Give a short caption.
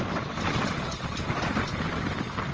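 Passenger train running on the track, heard from on board: a steady rumble and clatter of wheels on rails with rushing air.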